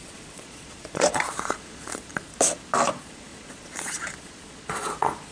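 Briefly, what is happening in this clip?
Hard plastic surprise-egg capsule handled and pulled open by hand: scattered clicks, knocks and rattles of plastic.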